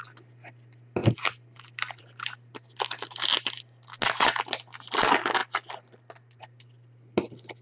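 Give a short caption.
Trading cards being handled and sorted: irregular short papery swishes and slides as cards are slid off a stack and dealt onto piles, over a faint steady low hum.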